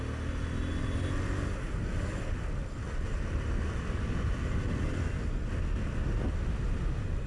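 Bajaj Pulsar 220's single-cylinder engine running steadily under a rider at city speed, with wind and road noise rushing over the helmet-mounted microphone.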